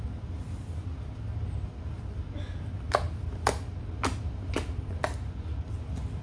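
Inflated blue jelly slime being stretched and pulled apart by hand, giving five sharp pops about half a second apart around the middle, the pops of trapped air bubbles breaking.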